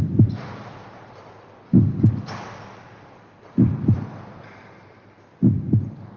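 Slow heartbeat-like double thump, lub-dub, four times at even intervals of just under two seconds, with a brief hissing swish over the first beats.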